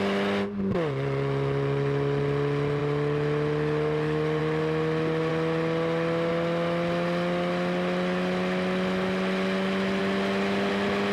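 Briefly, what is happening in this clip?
Fiat barchetta's 1.8-litre four-cylinder engine heard from the open cockpit under hard driving, with wind rushing past.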